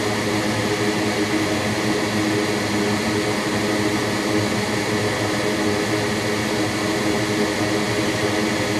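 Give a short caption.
Steady whir and hum of a fan running.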